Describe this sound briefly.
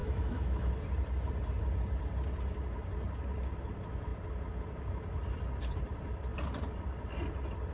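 Detroit diesel engine of a 500-horsepower cabover truck running at low speed as the truck rolls slowly, heard inside the cab: a steady low rumble with a faint steady whine.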